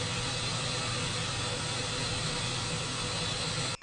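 A steady hiss with a low hum beneath it, which cuts off suddenly near the end.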